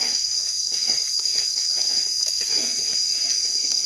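Steady high-pitched drone of insects, with soft scratching and rustling of gloved fingers digging through dry leaves and soil.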